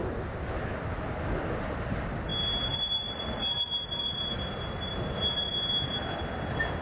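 Freight train of autorack cars rolling slowly past, its wheels rumbling on the rails. From about two seconds in, the wheels squeal on and off with a high, thin screech for about four seconds.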